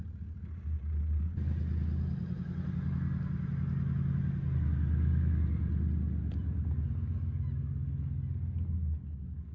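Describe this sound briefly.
V8 Toyota LandCruiser's engine and exhaust running as it drives a 4WD track, a low rumble that swells and eases.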